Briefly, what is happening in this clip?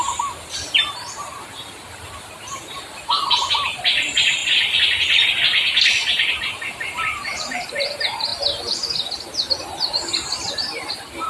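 Birds chirping and calling.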